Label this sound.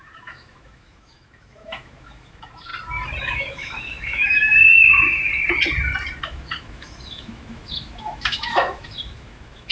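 chicken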